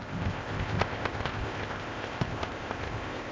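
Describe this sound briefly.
Steady winter rain falling through forest, with irregular sharp ticks of raindrops striking close by and low muffled thumps.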